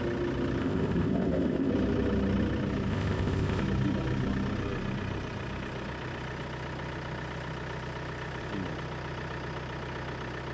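Vehicle engine idling steadily, with a single sharp pop near the end from a dart rifle being fired.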